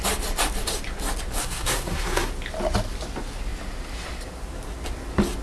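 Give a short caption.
Continuous scratchy rubbing strokes on a rough surface.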